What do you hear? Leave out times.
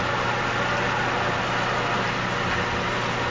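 Kitchen fan running steadily: an even hum with a constant hiss.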